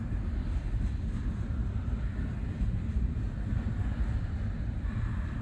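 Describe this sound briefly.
Double-stack intermodal container cars rolling past on steel rails: a steady, loud rumble of wheels on track.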